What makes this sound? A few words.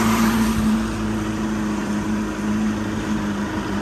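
engine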